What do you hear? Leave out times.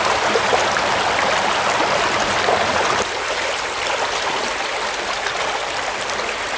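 Stream water running over stones: a steady rushing with scattered small splashes and clicks.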